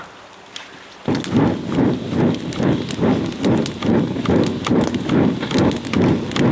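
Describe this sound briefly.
A small kindling fire crackling, with sharp pops and clicks of split sticks.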